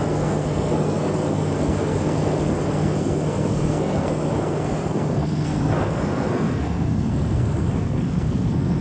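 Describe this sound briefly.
Small boat's motor running steadily at cruising speed, a constant low drone over the rush of wind and water against the hull.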